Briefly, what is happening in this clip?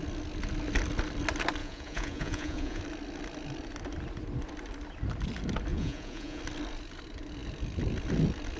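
Mountain bike riding down a dirt singletrack trail: tyres on dirt, the bike rattling over roots and bumps, and wind rumbling on the camera microphone.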